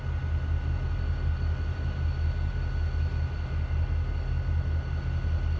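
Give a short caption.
EMD two-stroke diesel locomotives idling: a steady, unchanging low rumble with a thin steady whine above it.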